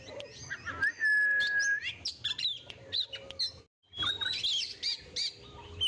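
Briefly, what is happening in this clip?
Oriental magpie-robin (kacer) singing: a quick string of high, down-slurred notes.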